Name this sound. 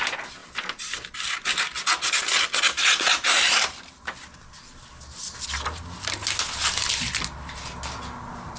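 scraping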